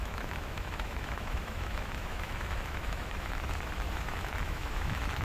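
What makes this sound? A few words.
rushing water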